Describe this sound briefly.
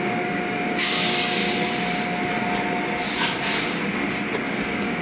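Automatic car wash tunnel running, heard through a glass viewing window: a steady rush of machinery and water.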